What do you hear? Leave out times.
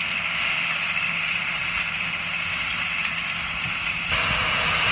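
International Harvester tractor engine running steadily under load while pulling a New Holland small square baler through a hayfield. The sound changes abruptly in level and tone a few times.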